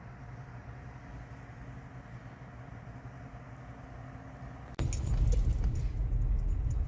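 A steady low outdoor rumble, then, about five seconds in, a louder low rumble inside a car's cabin as the car moves off over a bumpy driveway, with clunks and rattles.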